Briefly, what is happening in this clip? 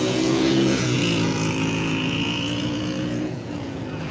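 A motor vehicle passes close by. Its engine note builds and rises.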